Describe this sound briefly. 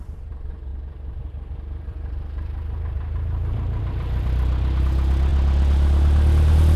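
Cessna 172's piston engine and propeller running at taxi power, heard from outside as the plane taxis toward the listener.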